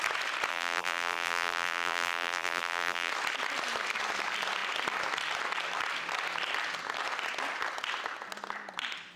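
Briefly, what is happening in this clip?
Theatre audience applauding.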